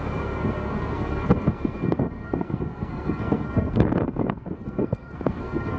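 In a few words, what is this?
light rail train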